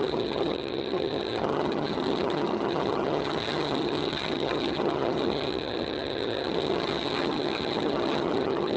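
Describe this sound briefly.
Hurricane wind and driving rain, a loud steady roar buffeting the trail camera's microphone.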